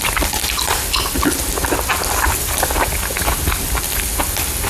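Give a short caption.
Eating and grilling close up: beef rib meat sizzling on a mini brazier, with irregular clicks of utensils and chewing, busier in a couple of stretches.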